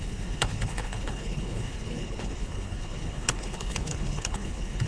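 Computer keyboard being typed on in two short runs of key clicks, about half a second in and again a little past three seconds in, over a faint steady high-pitched electrical whine.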